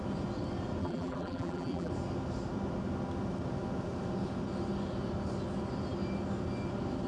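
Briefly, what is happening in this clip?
Steady machinery drone: a constant hum with several held tones, with no change in level throughout.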